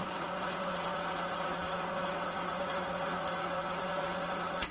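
Metal lathe running: a click switches in a louder, steady mechanical drive whine, which cuts out with another click near the end, leaving the quieter hum of the running lathe.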